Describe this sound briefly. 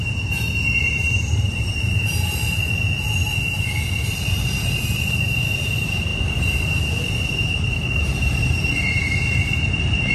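Train rolling around a tight curve, its wheel flanges squealing against the rail in a steady high tone, with shorter squeals coming and going over the low rumble of the cars.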